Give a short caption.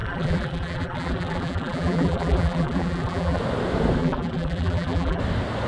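Wind rushing over the microphone: a steady, loud rushing noise, strongest in the low end, with no distinct events.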